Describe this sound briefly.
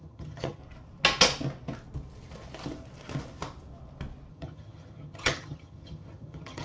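Handling noise from opening an Upper Deck Premier hockey box: irregular clicks and knocks from the box and its metal tin being handled and opened.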